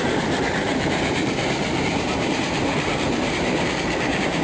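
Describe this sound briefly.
Narrow-gauge steam train running along the track: steady, unbroken wheel-on-rail running noise.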